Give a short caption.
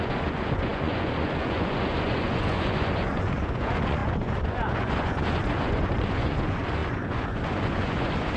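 Steady wind rushing over an action camera's microphone on a moving mountain bike, with tyres rolling over the road surface underneath.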